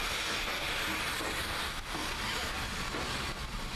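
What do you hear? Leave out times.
Bulleid Merchant Navy class steam locomotive 35006 moving out past the microphone, a dense hiss and rumble of engine and tender.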